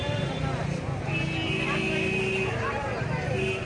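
Busy street noise of overlapping voices and passing traffic. A steady held tone lasts about a second and a half in the middle.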